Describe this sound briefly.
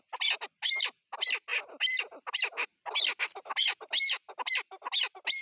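Chukar partridge calling.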